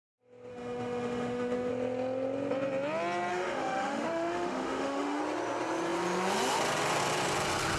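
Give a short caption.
A high-performance car engine accelerating hard.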